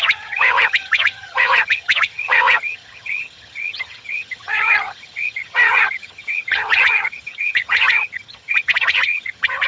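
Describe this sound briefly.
Caged quail calling over and over.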